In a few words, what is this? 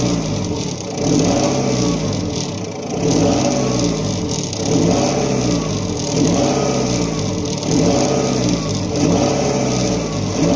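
car engine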